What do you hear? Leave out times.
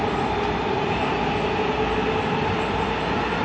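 Breda/Alstom-rehabbed WMATA Metro railcar running through a tunnel, heard inside the car: a steady rumble of wheels on rail and a traction-motor whine that slowly drifts in pitch.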